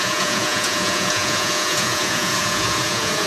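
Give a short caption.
Tomato paste, onions and ginger-garlic paste sizzling in hot oil in a frying pan: a steady hiss, with a couple of sharp clicks.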